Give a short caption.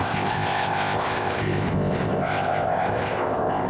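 Lockheed Martin F-35A fighter jet flying overhead, its single Pratt & Whitney F135 afterburning turbofan giving loud, continuous jet noise.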